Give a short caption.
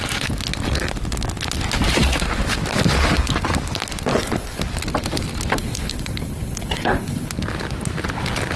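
Wood campfire crackling.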